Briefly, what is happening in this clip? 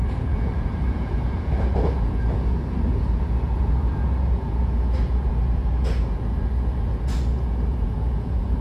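Hankyu commuter train running, heard from inside the passenger car.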